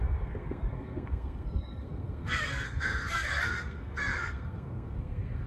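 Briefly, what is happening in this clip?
A crow cawing repeatedly.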